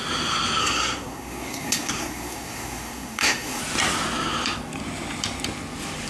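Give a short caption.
Sharp clicks and taps of a smartphone's plastic-and-metal motherboard cover being set in place with tweezers and pressed down onto the phone frame, over a faint steady hiss.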